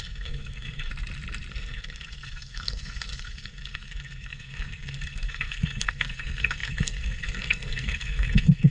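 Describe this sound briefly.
Underwater ambience.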